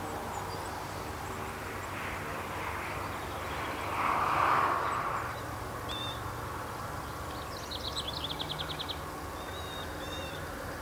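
Open-country ambience: birds calling, with short chirps and a rapid trilled call about two-thirds of the way through, over a steady hiss of wind and a louder rushing swell about four seconds in.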